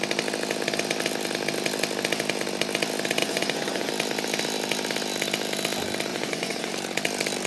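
Chainsaw running steadily at a fairly constant pitch, neither revving up nor dying down.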